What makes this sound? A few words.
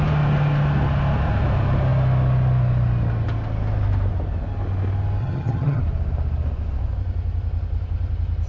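UTV engine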